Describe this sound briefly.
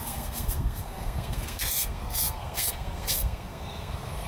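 WD-40 aerosol can sprayed through its straw onto the rear wiper arm's pivot nut.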